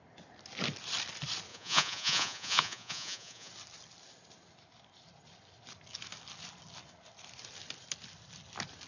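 Rustling and crackling of forest-floor litter (dry leaves, twigs, moss) disturbed close to the microphone as a hand works in around a mushroom. The rustling is loudest in the first three seconds, with a few sharp cracks, then turns to lighter scattered rustling, with one more sharp crack near the end.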